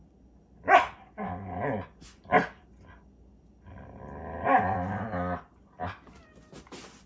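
Standard poodle growling and barking in rough play with a cat: a sharp bark a little over half a second in, short growls and barks, then a longer growl from about three and a half seconds in that swells and stops at six.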